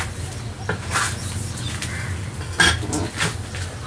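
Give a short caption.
A steel tyre lever clinking and scraping against a steel wheel rim as an auto-rickshaw tyre's bead is levered onto the rim, in irregular sharp knocks.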